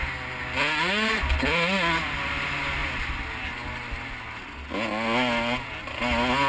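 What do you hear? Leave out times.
2012 Husqvarna CR two-stroke motocross bike ridden hard, its single-cylinder engine revving up and dropping back again and again as the rider accelerates, shifts and rolls off.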